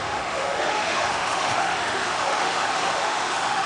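Boxing arena crowd, a steady wash of many voices cheering and shouting.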